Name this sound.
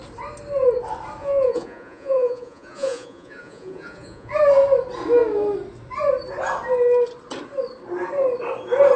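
dog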